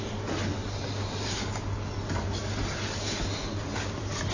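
A few soft knocks and handling noises over a steady low hum, as a plastic storage cube holding a cat is handled.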